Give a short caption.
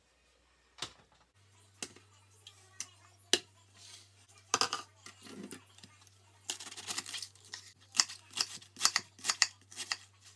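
Kitchen tap running in several spells into a stainless steel sink as vegetables are rinsed, with some handling clatter.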